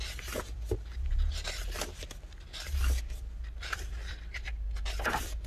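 Pages of a photo book being flipped through by hand: irregular short paper rustles and slides, with no steady rhythm.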